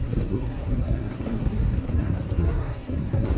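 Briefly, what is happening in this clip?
Wind buffeting the action-camera microphone of a mountain bike riding fast down a dirt forest trail, over steady tyre and drivetrain rumble. Occasional sharp knocks come from the bike going over stones and roots.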